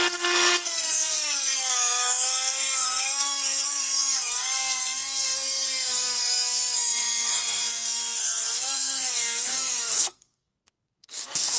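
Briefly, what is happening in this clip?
Makita 18-volt cordless die grinder with a thin 3-inch metal cutting disc cutting through steel chain links: a loud high whine whose pitch dips and wavers as the disc bites into the steel.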